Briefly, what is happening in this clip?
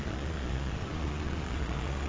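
Steady low rumble of idling diesel semi-trucks, growing slightly louder.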